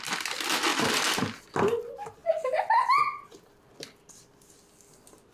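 Red silicone spatula scraping and stirring butter and sugar in a stainless steel mixing bowl for about a second and a half, then a child's short rising giggle. It goes quiet after the giggle.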